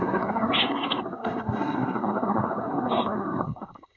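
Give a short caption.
Muffled background noise from a participant's unmuted microphone coming through a video call.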